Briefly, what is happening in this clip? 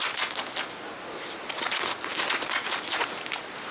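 Bedding and denim rustling and scuffing as a hairless cat rolls and kicks against a jeans-covered knee, in several short bursts of crackly scratching and rubbing.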